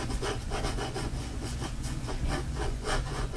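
Graphite pencil scratching across drawing paper in quick, repeated sketching strokes.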